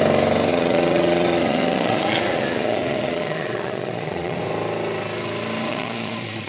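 An engine running steadily, its hum gradually getting quieter.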